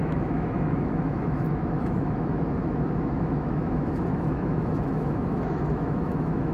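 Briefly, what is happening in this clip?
Steady cabin noise of an aircraft in flight, heard from inside the cabin: an even rushing drone with a steady low hum, unchanging throughout.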